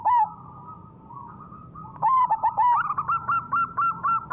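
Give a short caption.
Zebra dove (perkutut) singing.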